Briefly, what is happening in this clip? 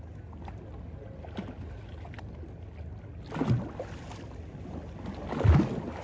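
Small waves of a calm sea lapping against a stony shore.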